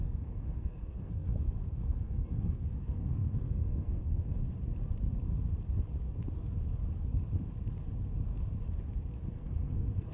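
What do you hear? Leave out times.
Wind buffeting the microphone: a loud, uneven low rumble, with a few faint ticks on top.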